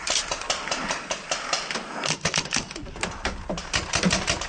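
Paintball fire: sharp pops and smacks in quick irregular strings, several a second, starting about two seconds in.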